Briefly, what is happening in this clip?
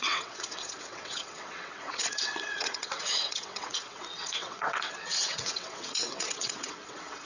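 Close-up eating sounds: wet chewing and lip smacking from two people eating rice and curry by hand, in many short, irregular clicks.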